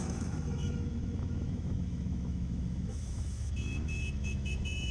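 Large touring motorcycle riding at low speed in city traffic: a steady low engine drone with wind rumble. Near the end comes a quick series of about five short, high-pitched toots.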